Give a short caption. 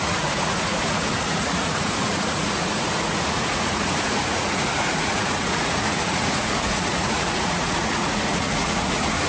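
Steady rushing of a small mountain creek spilling over rocks in little cascades.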